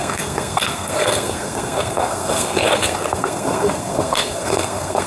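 A person chewing food with the mouth close to the microphone, with several sharp crunches at irregular intervals; the loudest comes about four seconds in.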